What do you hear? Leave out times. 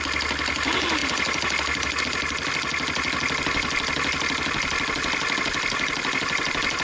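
Huina 1593 RC excavator's breaker hammer attachment chattering rapidly and steadily against rock, with the model's motors whining.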